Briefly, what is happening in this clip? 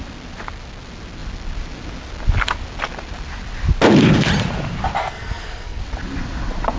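A series of rifle shots, about ten sharp cracks spread out with uneven gaps.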